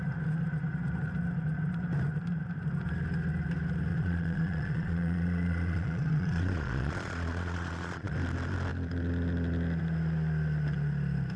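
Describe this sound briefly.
Yamaha TDM 850's parallel-twin engine running on a crude straight-through exhaust tip fitted in place of the stock silencers, heard from the saddle while riding.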